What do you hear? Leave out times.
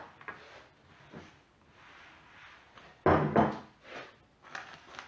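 Kitchen handling sounds of a glass mixing bowl and spatula being moved on a counter: scattered light knocks and scrapes.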